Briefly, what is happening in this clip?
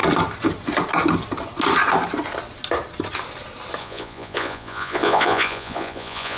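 Hex key and small screws clinking and scraping against the metal RPM-gauge faceplate of a Jet JWL-1642EVS lathe headstock as it is unscrewed and lifted off.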